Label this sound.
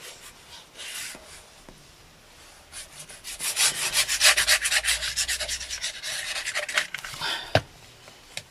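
glue bottle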